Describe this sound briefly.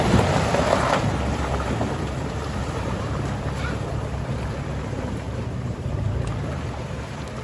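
Toyota 4Runner SUV driving off gravel into a shallow creek.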